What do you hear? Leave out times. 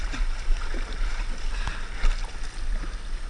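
Kayak paddle strokes splashing and water washing along the hull of a sit-on-top kayak, swelling and fading with each stretch of strokes, over a low wind rumble on the microphone.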